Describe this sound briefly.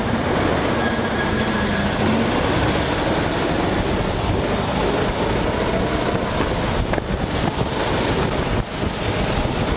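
Go-kart engines running hard through a lap, their pitch rising and falling with the revs, half buried under constant loud wind buffeting on the microphone.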